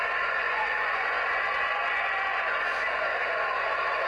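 Boxing arena crowd noise: a steady din of many voices.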